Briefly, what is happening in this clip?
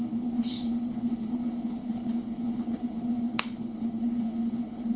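A steady low electrical hum from the lab equipment.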